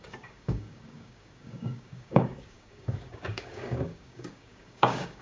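Kitchen handling sounds: a stainless steel pot set down on the counter with a knock, several more knocks and clatters, then near the end a chef's knife scraping chopped onion across a wooden cutting board.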